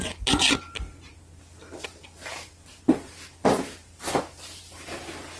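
Two sharp knocks of close handling in the first second, then scattered soft footsteps and rustling as clothes are moved about.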